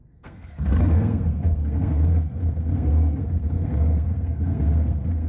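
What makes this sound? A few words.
monster truck engine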